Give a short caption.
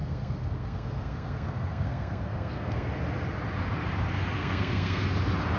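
Steady low rumble of distant motor traffic.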